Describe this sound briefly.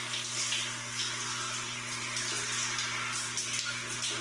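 Water spraying from a showerhead: a steady hiss of falling water with uneven splashes.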